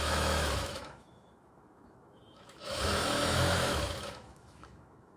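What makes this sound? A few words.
sewing machine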